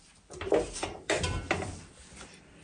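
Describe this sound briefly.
Raw chicken drumsticks being set one at a time into a large metal cooking pot: soft knocks and dull clunks against the pot's bottom and side, coming in four short bunches with pauses between.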